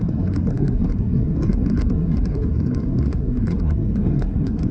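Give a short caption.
Airliner cabin noise from an Airbus A330-300 rolling along the runway: a steady, loud low rumble of the jet engines and wheels, with a constant light rattle over it.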